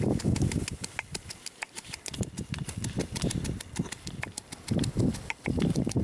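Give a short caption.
Wooden pestle pounding chili peppers and garlic in a terracotta mortar: soft, irregular thuds with many sharp clicks of wood knocking on clay.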